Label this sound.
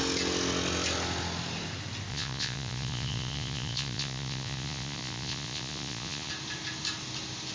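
bus engine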